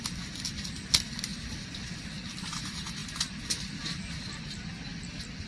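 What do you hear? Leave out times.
Outdoor field ambience.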